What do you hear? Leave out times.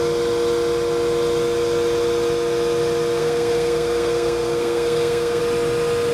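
Table-mounted wood router running at speed with a steady, loud whine while a wooden handle blank is fed along the fence past the bit.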